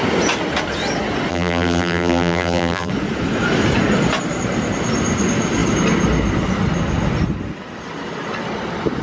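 A train passing close by: a loud rolling rumble of steel wheels on rail, with a few sharp clicks and a faint high wheel squeal midway. The rumble drops away about seven and a half seconds in.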